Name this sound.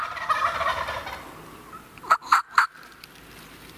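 turkey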